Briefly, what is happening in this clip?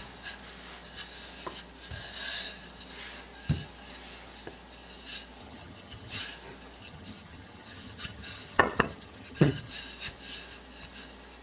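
Wooden rolling pin rolling a block of chilled puff pastry dough on a floured countertop: repeated rubbing strokes, with a few sharp knocks of the pin against the counter.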